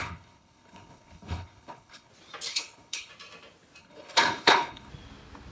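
Loose metal hardware and tools clinking and clattering in a series of sharp knocks as they are rummaged through. The loudest clatter comes about four and a half seconds in.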